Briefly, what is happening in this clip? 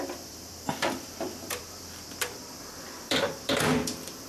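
A dish with a whole chicken is set into a microwave oven with several knocks and clatters.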